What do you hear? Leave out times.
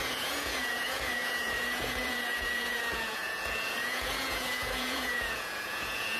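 Electric mixer motor kneading bread dough with twin spiral dough hooks.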